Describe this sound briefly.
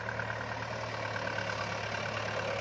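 Diesel farm tractor engine running at a low, steady speed as the tractor drives slowly over a layer of pearl millet heads to thresh them.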